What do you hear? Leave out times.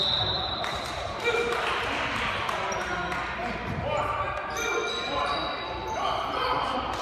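A basketball bouncing on a hardwood gym floor amid spectators' talk, echoing in the large hall.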